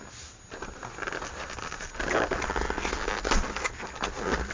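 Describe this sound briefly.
Hands handling and opening a stapled cardboard box: rustling and scraping with a few sharp knocks.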